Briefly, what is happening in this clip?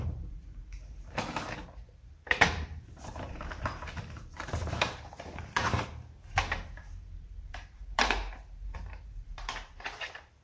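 Unpacking handling noises: irregular knocks, rustles and clatter as a paper manual is leafed and plastic drill-bit boxes are lifted out of a fabric tool case.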